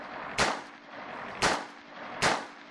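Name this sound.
pistol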